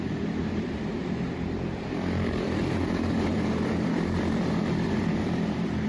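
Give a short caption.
Quarter midget race cars' Briggs & Stratton Animal single-cylinder engines running at racing speed around the oval.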